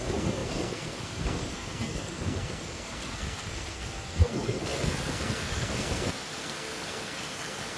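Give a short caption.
Thunderstorm downpour: heavy rain in strong, gusting wind that buffets the microphone with a low rumble, with two sharp knocks.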